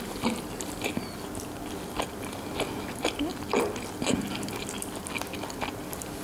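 Close-up eating sounds: chewing and fingers squishing food on a plate, a scatter of small wet clicks and smacks, a few of them louder.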